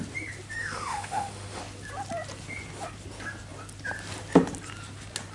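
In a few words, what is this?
puppy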